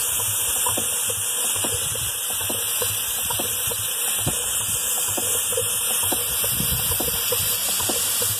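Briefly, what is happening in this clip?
Miniature live-steam Allchin traction engine hissing steadily with escaping steam, with faint regular light ticks throughout.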